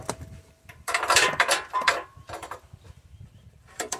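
Honda GX390 engine turned over by a pull on its recoil starter, a rattling pull lasting about a second, with a second pull starting near the end; the engine does not fire, as there is no spark at the plug. A sharp click at the very start.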